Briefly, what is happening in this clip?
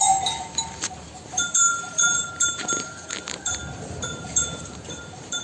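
Sheep and lambs bleating on and off in a pen.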